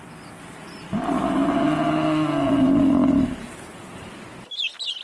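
African buffalo bellowing: one long, low call of about two seconds, starting a little under a second in. Near the end, a run of short high chirps begins.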